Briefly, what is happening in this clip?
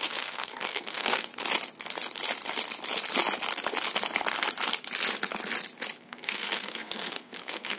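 Thin clear plastic bag crinkling steadily as hands handle and open it, with a few brief pauses.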